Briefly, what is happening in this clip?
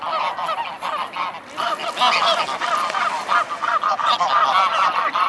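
A group of greylag geese honking and gabbling without a break.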